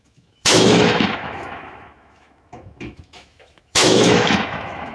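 Two rifle shots from a scoped rifle fired from a bench rest, about three seconds apart. Each crack is sudden and loud and trails off over about a second and a half. A few faint clicks fall between them.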